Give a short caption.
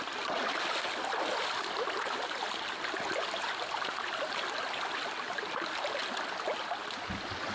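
Shallow mountain stream running over rocks.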